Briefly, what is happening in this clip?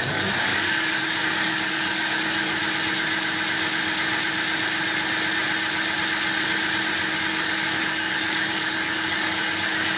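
Scattered clicks and knocks of a drive belt being changed over by hand on a belt-driven mini lathe.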